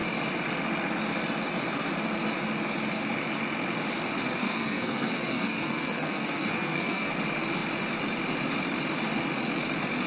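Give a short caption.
Cabin noise inside a ZiU-682G trolleybus: the steady hum and whine of its electric drive and running gear with road noise.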